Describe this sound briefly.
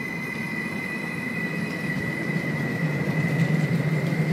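Stadler FLIRT electric multiple unit running past.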